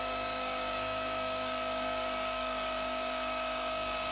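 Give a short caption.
Blade 450 X electric RC helicopter in flight, heard from a camera mounted on it: a steady high whine from the electric motor and gear drive over rotor noise.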